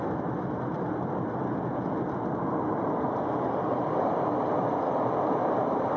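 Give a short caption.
Steady road and wind noise from a vehicle driving along a sealed road.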